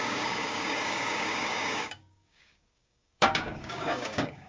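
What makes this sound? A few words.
gas torch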